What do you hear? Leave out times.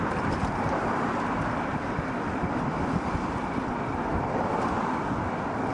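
City road traffic: vehicles passing one after another.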